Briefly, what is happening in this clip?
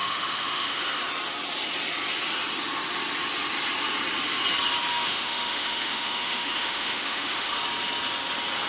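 Band sawmill running with its blade cutting through mahogany: a steady, even hiss of sawing with a faint constant whine.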